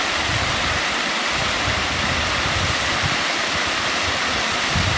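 Thin waterfall streams pouring down a rock face in a steady, even rushing hiss. Wind buffets the microphone in uneven low gusts underneath.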